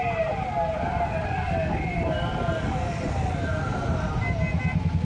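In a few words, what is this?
siren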